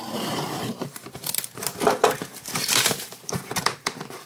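Plastic shrink wrap on a trading card box being slit with a blade and torn off: a short hiss as it is cut, then a run of sharp crinkling crackles as the plastic is pulled away.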